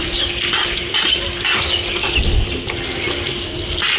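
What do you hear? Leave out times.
Uzbek pichoq knife blade slicing through a hand-held paper flyer: a series of short, crisp cuts coming in quick runs of two to four, a sharpness test of the edge.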